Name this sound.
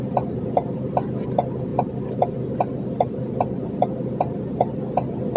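turn signal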